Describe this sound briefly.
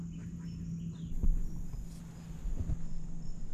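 Insects chirring steadily on one high pitch, with scattered faint ticks.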